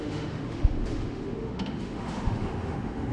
Prague, Czech Republic - Lucerna Passage
sound situation inside the Lucerna Palace passage system